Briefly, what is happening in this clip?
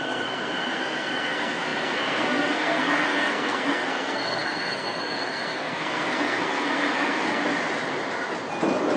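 JR East E233 series electric train heard from inside a motor car while running.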